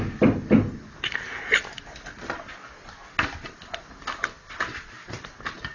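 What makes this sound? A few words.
dog chewing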